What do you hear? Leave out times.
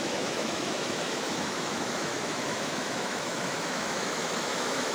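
Rain-swollen, muddy runoff rushing and splashing over bare rock in a shallow, wide cascade: a steady rush of water.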